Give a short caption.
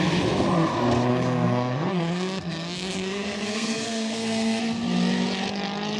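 Two drift cars sliding in tandem, their engines revving up and falling back again and again as the drivers work the throttle, with tyres squealing and skidding throughout.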